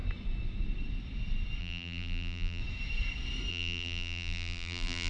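F-35 fighter jet's F135 turbofan whining steadily on its approach, then growing louder and rising in pitch, swelling into a loud rushing roar as the jet reaches the deck near the end.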